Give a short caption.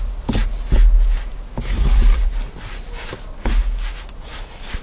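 Hand kneading flour and water into bread dough in a metal baking ring on a wooden table: dry rubbing and scraping of flour turning into squishing dough.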